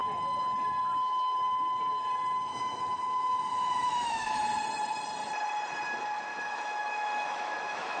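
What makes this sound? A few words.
passing train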